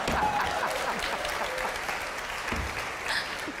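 Studio audience applauding and laughing, the clapping slowly dying away.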